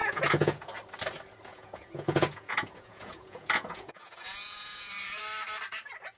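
Knocks and clatter of timber being handled, then a power drill runs steadily for about two seconds and stops.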